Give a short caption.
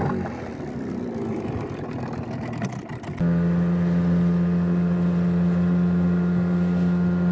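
Outboard boat motor running at a steady pitch.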